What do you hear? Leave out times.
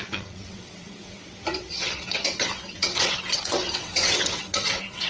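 Metal spatula scraping and clattering in a wok while clams and crabs in their shells are stirred, the shells knocking against the metal. A couple of knocks come early.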